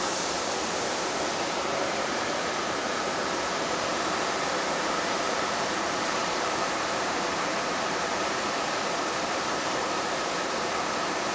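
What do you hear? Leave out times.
Automatic packaging machine for aerosol cans running: a steady rushing hiss of factory machinery with a faint even hum underneath, no distinct strokes standing out.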